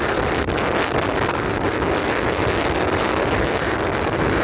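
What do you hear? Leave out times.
Gale-force storm wind buffeting the microphone over a rough sea, with waves breaking on a rock breakwater.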